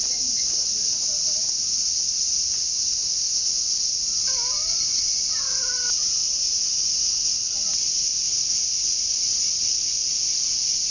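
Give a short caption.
A dense chorus of cicadas droning steadily, high-pitched and unbroken.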